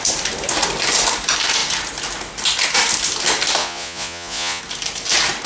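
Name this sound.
foil wrapper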